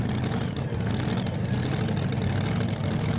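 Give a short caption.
Modified-class pulling tractor's supercharged V8 engine at full throttle during a pull, loud and steady.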